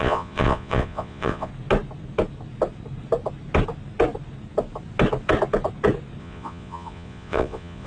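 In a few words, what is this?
computer keyboard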